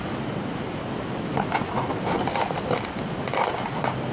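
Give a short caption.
Small cardboard box handled and turned over in the hands: faint, scattered taps and scrapes, a few at a time, with short quiet gaps between.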